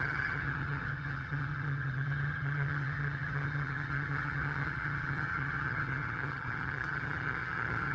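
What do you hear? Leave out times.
Modified race car's engine at racing speed, heard from on board: a loud, continuous drone with wind and exhaust noise. The engine pitch drops and climbs again several times as the car goes off and back on the throttle through the turns.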